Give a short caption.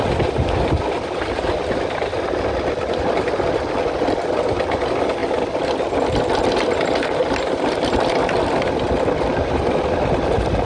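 Motorcycle engine running steadily while riding, with frequent small knocks and rattles.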